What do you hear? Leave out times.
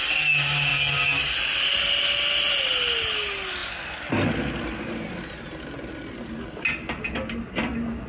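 A power tool's motor running under load.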